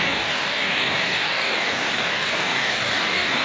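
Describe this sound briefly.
Waterfall cascading down stepped rock.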